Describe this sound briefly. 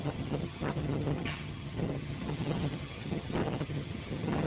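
Cyclone wind gusting hard and buffeting the microphone in uneven surges.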